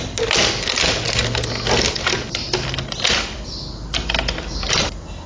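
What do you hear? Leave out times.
Hard plastic parts of a remote-control dinosaur toy clicking, tapping and rattling as they are handled and fitted together, in irregular bursts.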